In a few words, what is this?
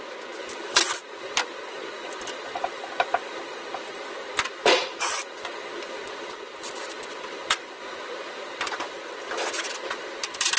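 power tools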